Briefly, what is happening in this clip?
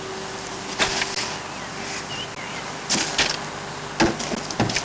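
About six sharp knocks and clunks, spread irregularly, as fishing rods and tackle are set down in a small moored boat, over a steady hiss.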